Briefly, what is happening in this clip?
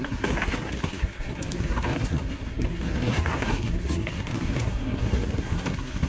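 Mountain bike riding down a rough, root-strewn dirt trail: steady wind buffeting on the camera's microphone with frequent knocks and rattles from the bike jolting over roots.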